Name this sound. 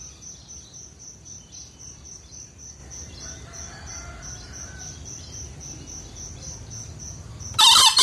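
junglefowl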